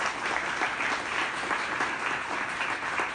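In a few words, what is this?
applause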